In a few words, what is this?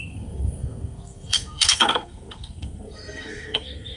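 shama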